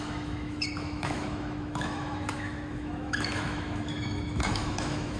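Badminton rackets striking a shuttlecock in a fast rally: several sharp hits, with short squeaks of shoes on the court floor between them, in a large echoing hall. A steady low hum runs underneath.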